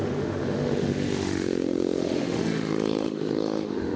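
A motor vehicle engine running close by, its pitch dipping and rising around the middle, over steady road and wind noise.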